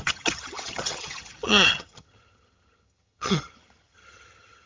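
A quick run of knocks and splashing, then two short, loud gasps or grunts from a man, about a second and a half apart, while a freshly landed pike is handled in a boat.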